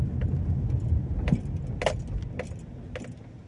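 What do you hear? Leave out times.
Car engine and tyre noise heard from inside the cabin at low speed, with frequent light rattling clicks.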